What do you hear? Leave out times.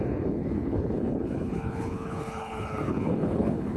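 Christen Eagle aerobatic biplane flying overhead.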